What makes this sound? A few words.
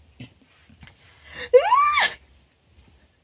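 laughter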